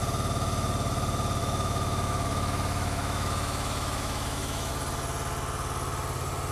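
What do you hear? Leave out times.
Honda VFR800 VTEC's 782 cc V4 engine idling steadily while it warms up after a cold start.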